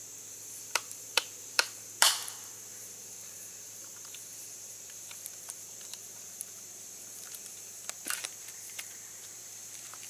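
Wood campfire crackling and popping: four sharp pops between about one and two and a half seconds in, the last the loudest with a brief hiss after it, then scattered small crackles and a short run of pops a little after eight seconds.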